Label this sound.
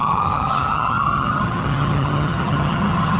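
fire truck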